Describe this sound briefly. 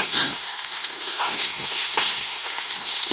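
Floured pink salmon steaks frying in oil in a pan.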